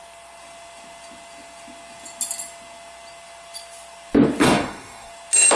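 Small loose metal parts from a dismantled arbor press clinking and clattering as they are set down on a wooden workbench: two short clatters about a second apart, near the end.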